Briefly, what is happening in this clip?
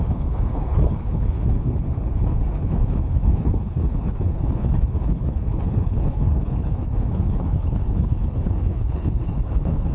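Wind buffeting the microphone of a touring motorcycle's rider at road speed, over the motorcycle's engine running steadily.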